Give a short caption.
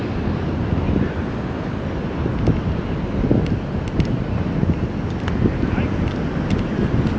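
Wind buffeting the camera microphone: a steady low rumble that swells in gusts, with a few faint clicks.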